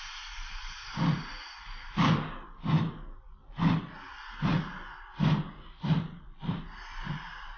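ÖBB class 42 2-10-0 steam locomotive starting a heavy goods train from a stand: a steady whistle note dies away about a second in, then strong, deliberate exhaust beats begin, slow at first and gradually quickening as the train gets under way.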